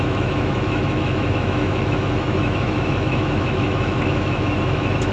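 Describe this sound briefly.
Heavy diesel engines of a large Komatsu hydraulic mining excavator and a Komatsu D155A bulldozer running steadily: an even drone with a few faint humming tones and no change in level.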